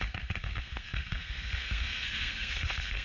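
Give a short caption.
A loose GoPro camera rattling in its snap-in mount on a moving motorcycle: rapid, irregular clattering over steady wind and road rumble.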